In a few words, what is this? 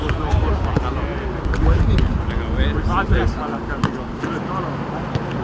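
football kick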